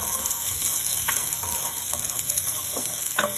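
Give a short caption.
Diced bell pepper, onions and garlic sizzling in oil in an enameled pot, with a steady hiss.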